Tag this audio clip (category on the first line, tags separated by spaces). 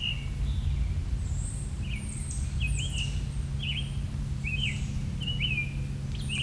Soundscapes > Nature
Birds Environment Forest Nature Peaceful Soundscape